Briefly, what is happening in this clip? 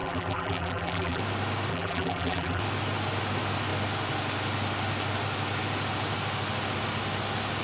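Simpson Esprit 550 washing machine running mid-cycle.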